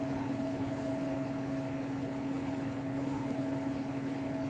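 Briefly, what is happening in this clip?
Steady electrical machine hum with a constant low drone and a fixed higher tone over it, unchanging throughout.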